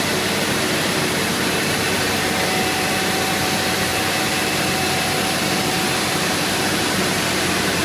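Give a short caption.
Heavy diesel engine of asphalt paving machinery running steadily with an even low drone, heard close up from aboard the machine.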